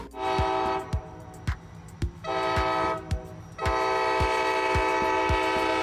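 Diesel freight locomotive air horn sounding a chord: two short blasts of about a second each, then one long blast of about five seconds. Under it, a steady rhythmic clatter of the train's wheels, about three knocks a second.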